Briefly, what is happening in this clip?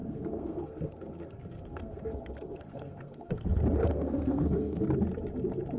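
Scuba divers breathing through their regulators, heard underwater.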